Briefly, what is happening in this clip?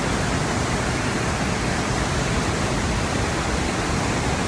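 Steady roar of Låtefossen, a large waterfall, close by: an even, unbroken rush of falling water.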